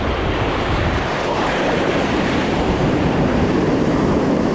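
Ocean surf breaking and washing up the beach, a steady rush that swells slightly toward the end, with wind rumbling on the microphone.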